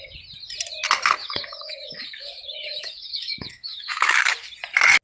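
Small birds chirping continuously, with a hen clucking now and then. Brief scrapes and clatter of steel plates being handled come about a second in and again near the end, the loudest near the end, and then the sound cuts off suddenly.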